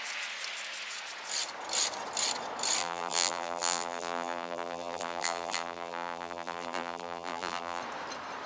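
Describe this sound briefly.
Ratchet wrench with a 17 mm socket clicking rapidly as it spins out a rear brake caliper bracket bolt.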